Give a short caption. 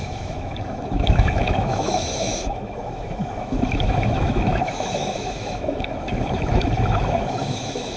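Underwater breathing through a scuba regulator: a hissing inhalation.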